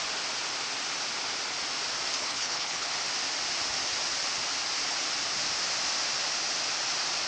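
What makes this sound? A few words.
waterfall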